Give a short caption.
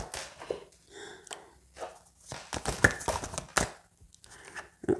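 Oracle card deck being shuffled by hand: a run of quick, irregular card clicks and flutters, with cards now and then laid down on a cloth.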